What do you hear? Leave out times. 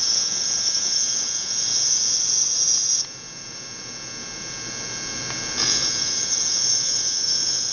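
Ultrasonic oscillation of a water-filled glass jar driven by a probe from a function generator: a high-pitched whine of many steady tones over a hiss.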